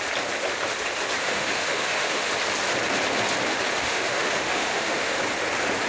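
Steady rain falling on trees and grass, an even hiss that swells slightly about two and a half seconds in.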